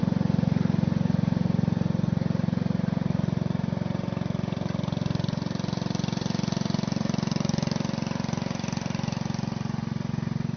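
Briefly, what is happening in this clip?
Cold start of a 13 hp lawn tractor engine.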